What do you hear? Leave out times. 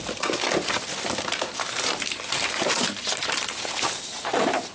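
Clear plastic shrink-wrap crinkling and tearing as it is stripped off a sealed trading-card box, in irregular crackles throughout.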